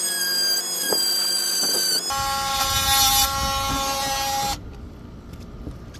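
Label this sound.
machine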